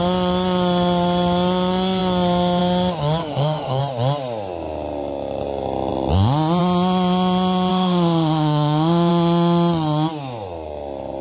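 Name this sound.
chainsaw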